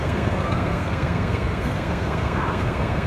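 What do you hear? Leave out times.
Steady hubbub of a busy exhibition hall: a low, even rumble of many indistinct voices and general crowd noise.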